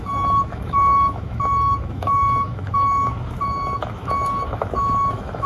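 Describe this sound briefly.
Heavy-duty pickup truck engine running as it drives.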